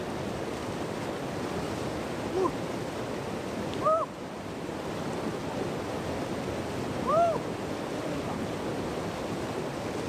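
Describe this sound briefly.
Mountain river rapids rushing steadily.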